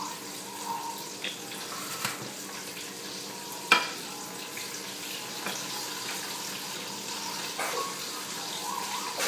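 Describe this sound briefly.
Chicken strips frying in a deep fryer: a steady low sizzle of hot oil, with a few light clicks and taps over it.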